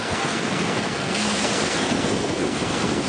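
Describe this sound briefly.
Wind buffeting the microphone over water rushing and spray hissing along the hulls of a CATRI 24 trimaran sailing at speed.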